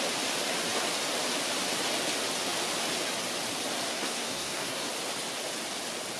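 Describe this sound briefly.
Hailstorm: hailstones pelting an asphalt driveway and lawn in a dense, even hiss.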